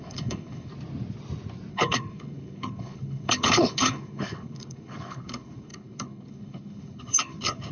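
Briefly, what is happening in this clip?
Irregular metal clicks and clinks from a rear brake caliper's parking-brake cable spring and lever being worked with pliers.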